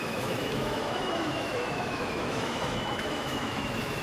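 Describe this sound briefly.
Stationary steam engines running in a mill engine hall.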